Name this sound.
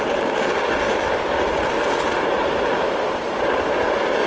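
gas torch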